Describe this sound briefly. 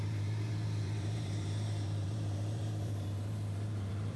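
Ultralight airplane's engine and propeller running steadily at cruise, heard from inside the cockpit as an even, unchanging low drone.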